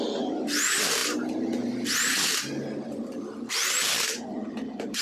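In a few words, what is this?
power tool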